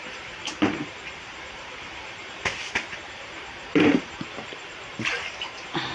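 Plastic basins and a pot knocking and clattering as they are handled and set down: a handful of separate sharp knocks, the loudest about halfway through.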